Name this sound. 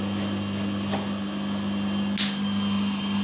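electrical hum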